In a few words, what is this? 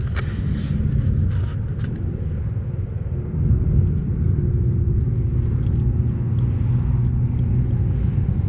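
rumble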